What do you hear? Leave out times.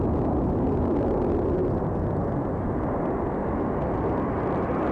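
Formation of Su-25SM attack jets flying low overhead: a loud, rushing jet roar that swells as they pass, with a sweeping, phasing whoosh at its peak.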